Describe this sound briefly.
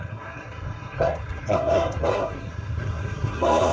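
Air horn of a BNSF freight train's lead diesel locomotive sounding for a grade crossing as it approaches.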